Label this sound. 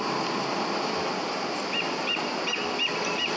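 bird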